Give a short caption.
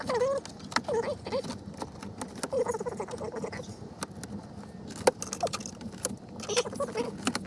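Plastic dashboard trim of a 2014 Chevy Traverse being pried loose with a plastic pry tool.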